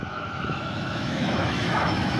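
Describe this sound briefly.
Stadler GTW electric multiple unit approaching and passing over a level crossing. A steady whine carries through the approach.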